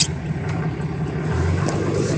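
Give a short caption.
Ram pickup's diesel engine running, heard from inside the cab.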